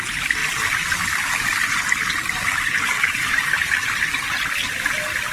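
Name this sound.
pouring water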